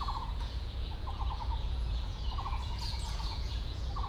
嘉義市孔廟, Chiayi City - Birds sound
in the Park, birds sound